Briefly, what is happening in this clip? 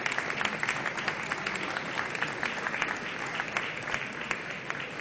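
Audience applauding.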